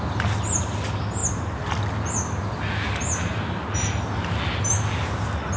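A bird giving short, very high-pitched calls, about seven of them, a little under one a second, faint over quiet open-country background.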